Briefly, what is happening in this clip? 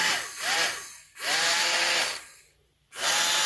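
Small DC fan motor of a cheap mini UV nail dryer whirring in six short bursts, each rising in pitch as it spins up and falling as it runs down when its push switch is pressed and let go.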